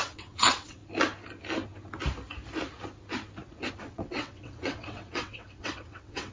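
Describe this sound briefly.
Close-miked chewing and crunching of a fresh lettuce leaf wrapped around spicy snail salad. Louder bursts of crisp crunches come a few times, with softer chewing between.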